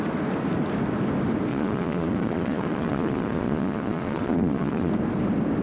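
Steady wind buffeting the microphone, over the rush of water churned along the side of a ship under way.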